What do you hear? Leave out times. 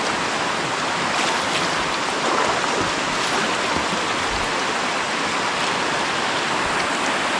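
River rapids rushing steadily, an unbroken wash of whitewater.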